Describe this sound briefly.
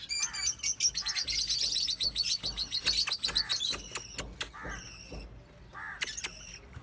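Rose-ringed (ringneck) parakeets screeching: a burst of harsh calls.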